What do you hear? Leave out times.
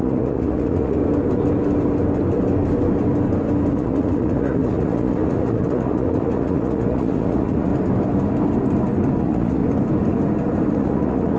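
Electric rack-railway car of the Pilatus Railway heard from inside as it runs downhill. A steady drone of motors, gearing and wheels on the cog track.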